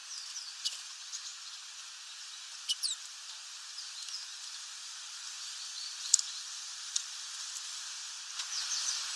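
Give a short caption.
Great tits at a seed feeder: faint, high, short chirps and squeaks scattered throughout, with a few sharp taps from seed-pecking.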